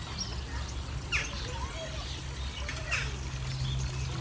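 Birds chirping in open-air ambience: short, quickly falling chirps, one about one and a half seconds in and another about three seconds in, over a low steady hum.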